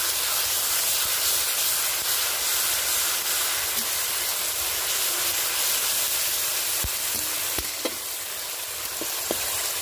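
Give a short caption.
Onions frying in hot oil in a wok: a steady sizzle with the scrape and clink of a metal spatula stirring.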